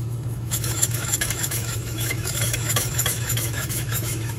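A wire whisk stirring gelling powder into strawberry purée in a stainless steel saucepan: soft wet swishing with light scraping and clicking of metal against the pan, starting about a second in. A low steady hum runs underneath.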